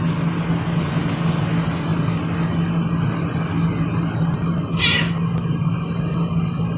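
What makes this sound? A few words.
cat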